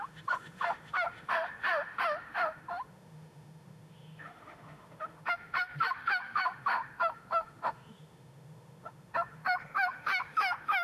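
Wild turkey tom gobbling loudly in three bouts a couple of seconds apart. Each bout is a fast run of gobbling notes lasting two to three seconds.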